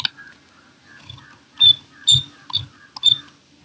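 A handful of short, sharp clicks, about five of them spread unevenly over the few seconds.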